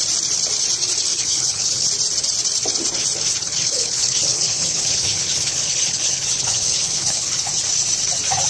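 A steady, high-pitched hiss, with a few faint clinks of kitchen utensils.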